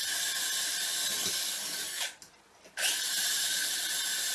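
Power drill running at a steady speed with a high whine, drilling rivet holes through an aluminum corner bracket into laminated wood. It stops a little over two seconds in and starts again about a second later.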